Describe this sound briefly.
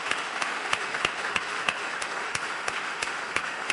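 Audience applauding.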